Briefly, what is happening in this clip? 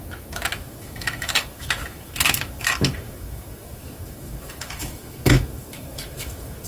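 LEGO plastic bricks being handled and pressed together.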